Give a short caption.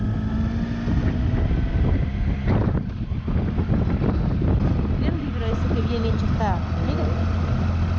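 Motorcycle engine running as the bike rides slowly through town, with steady low engine tones that shift in pitch as the rider changes speed.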